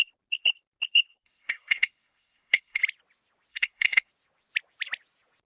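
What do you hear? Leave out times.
Quail (batair) calling.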